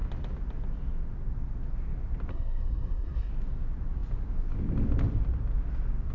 Punto Franco Nord, house, Trieste, Italy - doors
massive wooden door squeak, on the ground floor of abandoned house number 25, old harbor ambience, drops ...